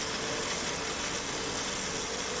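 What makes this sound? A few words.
pressure washer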